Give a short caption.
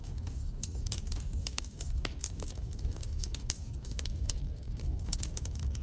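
Log fire crackling in a fireplace: irregular sharp pops and snaps over a low steady rumble.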